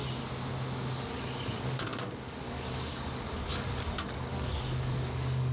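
Hive tool prying a frame loose in a wooden beehive box, with four sharp clicks, two about one and a half seconds in and two a little past the middle. A steady low hum runs underneath, swelling near the end.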